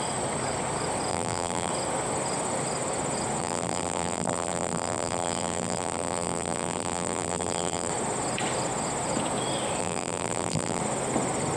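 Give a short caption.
Field insects such as crickets chirping steadily.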